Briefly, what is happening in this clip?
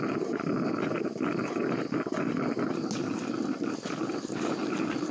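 Stovetop percolator coffee pot at the boil on a camp stove, bubbling and gurgling steadily while steam comes from its spout, with a campfire crackling in sharp snaps.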